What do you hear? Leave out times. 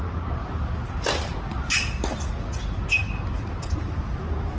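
Tennis racket striking the ball on a serve.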